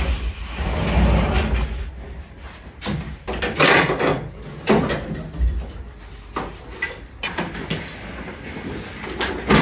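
Knocks and clatter of work on a floor-standing air conditioner being installed: tools and parts handled, with a sharp knock about four seconds in and another near the end.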